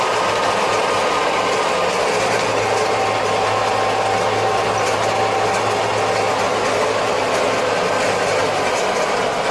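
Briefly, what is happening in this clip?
Kubota 75-horsepower tractor driving on the road, its engine and drivetrain heard from inside the cab.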